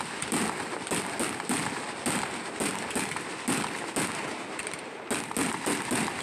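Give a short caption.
Consumer fireworks going off in a rapid barrage.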